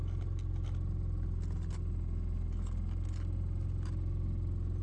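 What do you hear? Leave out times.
Boat's outboard motor running steadily at trolling speed, a loud low drone. Scattered light clicks and clacks come from metal trolling spoons being picked through in a plastic tackle box.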